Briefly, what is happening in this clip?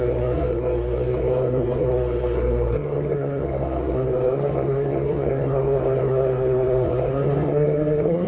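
Honda XR600's single-cylinder four-stroke engine running on the move, heard close up from the bike.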